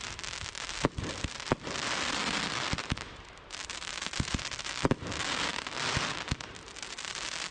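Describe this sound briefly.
Aerial fireworks display: waves of dense crackle and hiss cut by many sharp bangs.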